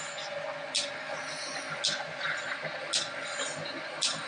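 Sharp, single ticks at a steady, even pace, about one a second, over a faint steady hum.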